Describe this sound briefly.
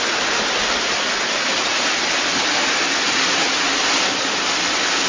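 Several O scale Lionel and Williams toy trains running at once on tubular tin track: a steady, even rushing noise of metal wheels on the rails.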